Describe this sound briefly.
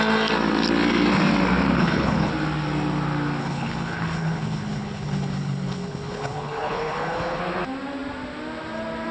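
Sport motorcycles passing at speed on a race track, their engines revving, with the pitch climbing and dropping again and again.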